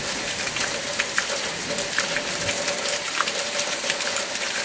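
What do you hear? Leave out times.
Steady rain falling on a rubber plantation, an even hiss with many close individual raindrops ticking sharply.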